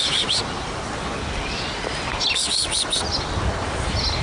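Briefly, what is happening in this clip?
Bird calls.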